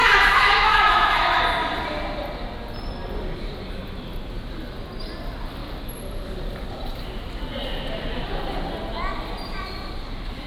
Daan Park Station, Taipei City - In the station lobby
In the station lobby